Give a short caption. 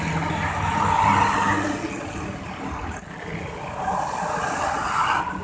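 Intercity coach buses accelerating hard as they pull away and pass through traffic, their engines swelling and easing among car and motorbike traffic.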